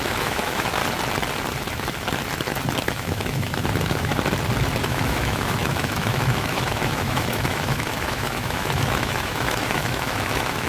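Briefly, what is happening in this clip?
Heavy rain shower falling steadily on a paved path and dense foliage: an even, unbroken hiss of countless drops.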